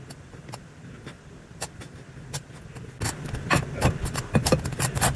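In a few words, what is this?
butter knife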